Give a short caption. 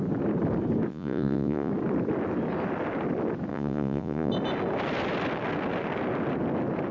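Loud, steady wind noise buffeting the camera microphone.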